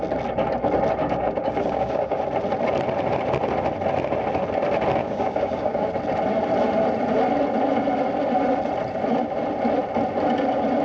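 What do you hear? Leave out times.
Tractor-drawn 8-ton dual-spinner lime spreader running, its apron chain feeding damp lime onto the spinning discs that fling it out, a loud, steady mechanical whir and rattle.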